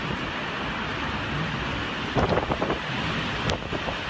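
Hurricane-force wind and driving rain blowing steadily, the gusts buffeting the microphone. About two and a half seconds in comes a short cluster of louder thumps and rattles, and a single sharp click follows about a second later.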